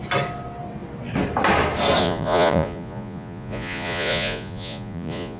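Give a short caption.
Several rough scraping strokes of uneven length with short pauses between them, like steel plate being rubbed or dragged across a hard surface.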